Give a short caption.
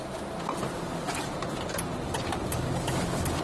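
Car interior road and engine noise as the car pulls away from a stop and picks up speed, the noise rising slowly. Scattered sharp clicks and rattles sound throughout.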